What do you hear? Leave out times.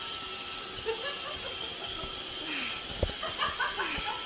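Robot vacuum cleaner running, a steady whirring hiss with a faint high whine.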